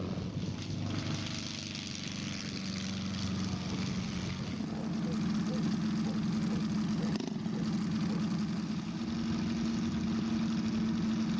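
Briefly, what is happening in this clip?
Petrol engines of giant-scale radio-controlled model aircraft running with propellers turning: a steady engine tone that shifts in pitch a few times, including one model in a low pass over the grass.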